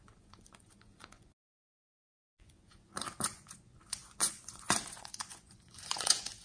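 Scissors cutting into a plastic piping bag packed with foam-bead slime: faint handling at first, then crackly plastic crinkling and sharp snips from about three seconds in, with the longest cut near the end. A short stretch of dead silence comes before the cutting.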